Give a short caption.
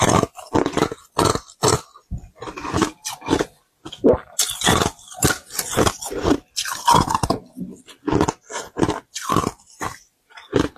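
Close-miked chewing and crunching of soft ice chunks.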